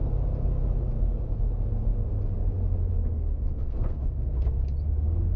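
Fox-body Mustang GT's 5.0-litre V8, fitted with GT40 heads, heard from inside the cabin while driving. It makes a steady low engine drone over road noise, climbing slightly in pitch near the end as it pulls.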